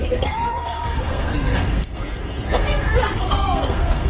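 Voices at a playground, children calling out in short rising and falling calls, over a steady low rumble of city traffic.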